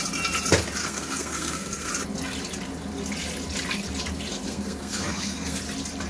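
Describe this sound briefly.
Kitchen tap water running into a steel colander in a stainless steel sink while raw fish pieces are rinsed by hand under the stream.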